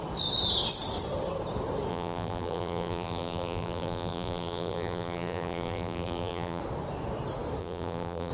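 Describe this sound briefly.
Bird chorus: many birds calling and chirping over a faint steady background hiss, with several fast trills.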